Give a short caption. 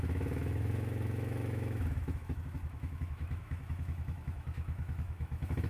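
Honda XRM 125's single-cylinder four-stroke engine starting and running.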